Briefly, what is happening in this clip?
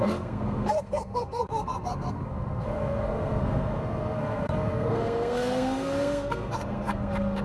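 Sports car engine heard from inside the cabin, accelerating hard through the gears: the pitch climbs steadily, drops at each upshift, and climbs again, with bursts of sharp exhaust crackles in between.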